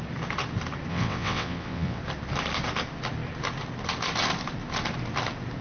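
Rubik's cube being turned quickly in a speed solve: faint, irregular plastic clicks of the layers turning, coming in quick clusters.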